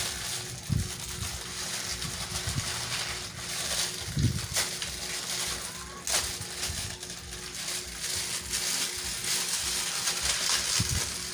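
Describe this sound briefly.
Plastic packaging crinkling and rustling as it is handled, in a continuous run of small crackles, over a steady low hum.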